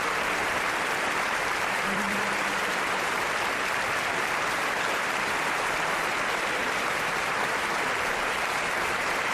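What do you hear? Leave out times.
Large concert-hall audience applauding, a dense and steady ovation that begins just after the orchestra's final chord.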